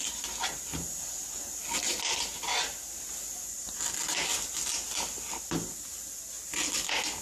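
Kitchen knife cutting unpeeled raw green plantains into chunks on a wooden chopping board: short groups of knocks as the blade goes through and meets the board, every second or two.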